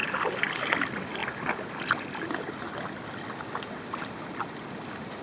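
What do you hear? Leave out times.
Kayak paddle blades dipping and splashing in the water.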